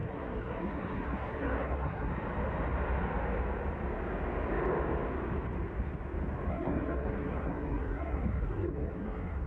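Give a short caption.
Boeing 737 twin-jet airliner's engines at takeoff thrust.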